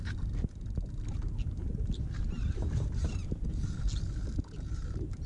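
Steady low rumble of wind on the microphone and water around a small boat, with scattered light clicks and faint high chirps over it.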